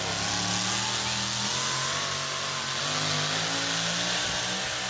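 Supercharged engine of a Ford Super Duty pulling truck running loud at the start of a pull, its revs rising and falling.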